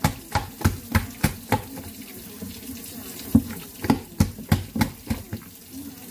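Soft, wet puff puff dough being beaten in a bowl: a run of wet slapping strokes about three a second, a pause in the middle, then more strokes that thin out near the end. The dough is being worked after a pinch of extra flour was added to get the right texture.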